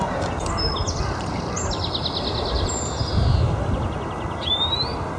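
Small birds chirping over a steady outdoor background hiss, with a quick trill in the middle and a short rising whistle near the end.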